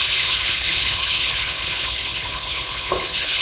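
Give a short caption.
Onion, tomato and yogurt masala sizzling in oil in a nonstick karahi as it is fried and stirred with a wooden spoon: a steady hiss, the bhuna stage of the curry base.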